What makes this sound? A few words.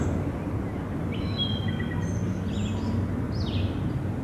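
songbird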